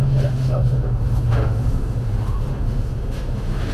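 Steady low rumble and drone heard inside the passenger saloon of a Class 707 electric multiple unit as it runs into a station.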